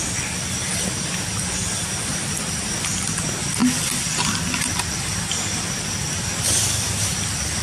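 Steady outdoor background noise with a faint, high, steady insect drone, broken by a few sharp clicks about three and a half to four and a half seconds in.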